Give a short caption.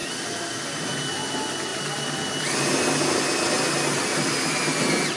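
Cordless drill driving a self-drilling screw into an aluminium shower-enclosure profile.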